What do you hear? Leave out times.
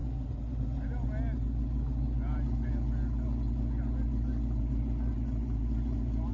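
A car engine running at a steady idle.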